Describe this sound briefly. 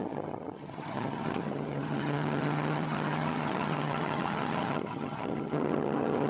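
Unimog trucks' diesel engines passing one after another, the pitch rising and falling as they pull away and change gear.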